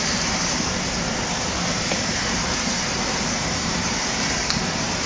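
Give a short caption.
A motorcycle burning.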